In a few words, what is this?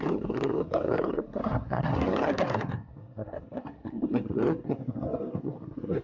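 rocket engine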